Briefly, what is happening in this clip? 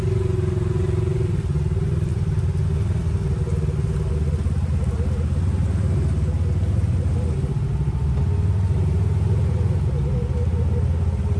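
Dune buggy's engine running steadily at cruising speed, heard from on board the open buggy.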